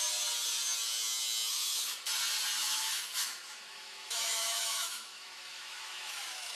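Cordless angle grinder cutting steel reinforcing mesh: three loud stretches of cutting, the motor's pitch sagging under load, then a quieter stretch that cuts off shortly before the end.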